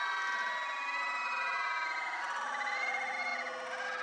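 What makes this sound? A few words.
children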